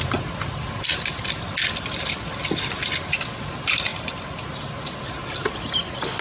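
Scrapes and cracks of a person climbing a thin tree trunk, hands and feet gripping the bark: irregular sharp strokes, the loudest about a second and one and a half seconds in, over a low steady rumble.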